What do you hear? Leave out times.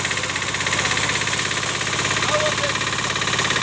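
Portable engine-driven water pump running after priming, with water gushing from its outlet; the pump is delivering water.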